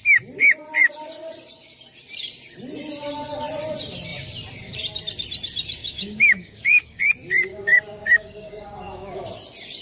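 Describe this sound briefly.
Greater green leafbird (cucak ijo) singing: runs of loud, quick downward-swept whistles, five or six at a time, alternating with rapid high chattering.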